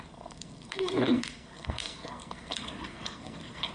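Close mouth sounds of people biting and chewing gummy hot-dog candy: scattered sharp clicks and smacks. A short hummed vocal sound falls in pitch about a second in.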